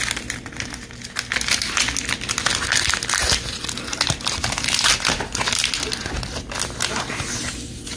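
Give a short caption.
Paper sticker packet crinkling and tearing as it is worked open by hand, in dense irregular crackles, with the stickers and card inside being handled.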